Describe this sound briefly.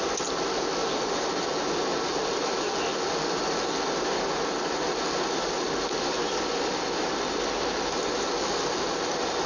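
Steady cabin noise of an Airbus A320 on approach: the even rush of the jet engines and airflow heard from inside the cabin, with a faint steady high tone running through it and a few soft ticks.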